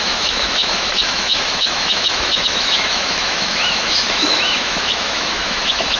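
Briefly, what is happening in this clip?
Strawberry poison dart frog (Oophaga pumilio) calling: a rapid, even train of short high buzzing chirps, delivered in bouts that lengthen and grow louder.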